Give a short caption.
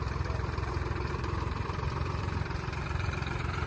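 Farmtrac 60 tractor's diesel engine running steadily at low revs.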